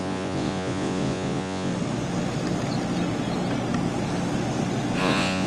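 A steady low mechanical hum like a distant engine, with a brief sharper sound about five and a half seconds in.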